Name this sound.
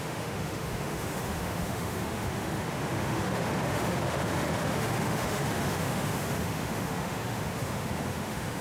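rain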